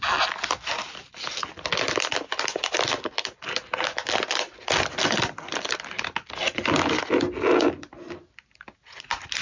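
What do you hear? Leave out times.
Crinkly plastic snack packaging handled in bursts of rustling and crackling, and a clear plastic wrapper on a single biscuit being torn open.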